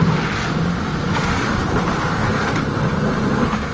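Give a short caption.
Skateboard wheels rolling on concrete, a steady rough rumble broken by sharp clacks and knocks of the board.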